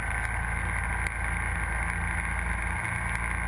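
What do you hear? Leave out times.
Electric motor of a radio-controlled model airplane whining steadily in flight, with wind rushing over the onboard camera; the pitch drifts gently with the throttle.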